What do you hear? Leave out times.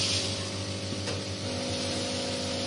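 Automatic vertical form-fill-seal packing machine with a weigher running.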